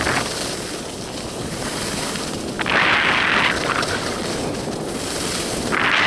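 Skis sliding downhill on packed snow, with wind rushing steadily over the microphone. Twice the skis scrape in hissing turns on the snow, about two and a half seconds in and again about five and a half seconds in, the second one longer.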